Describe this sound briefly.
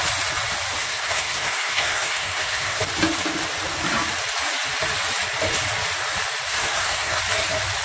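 Diced chicken thigh and onions sizzling steadily in oil in a cast iron roasting dish, with a wooden spoon scraping as it stirs them.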